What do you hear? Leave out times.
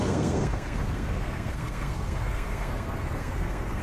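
Strong storm wind rushing and buffeting hard against the microphone in a blizzard, loud and continuous.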